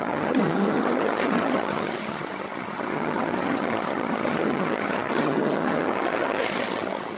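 Small waves of the Baltic Sea lapping on a sandy beach, a soft wash that swells and ebbs a few times.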